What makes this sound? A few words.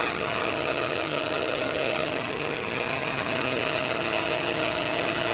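stump grinder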